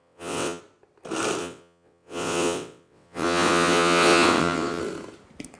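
Kitchen mixer grinder pulsed three times in short bursts, then run for about two seconds before the motor winds down with a falling whine, chopping a coarse mix of dry fruit and flour. It is pulsed rather than run continuously so the nut pieces stay coarse.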